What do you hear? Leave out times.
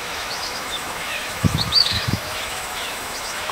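Rural outdoor ambience: many small birds chirping and whistling in short, scattered calls, with a few high buzzing trills over a steady low hiss.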